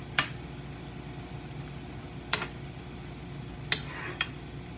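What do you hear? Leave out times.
A cooking utensil scraping and clacking irregularly against a frying pan as chicken strips and cabbage are stir-fried, with a light sizzle and a steady low hum underneath.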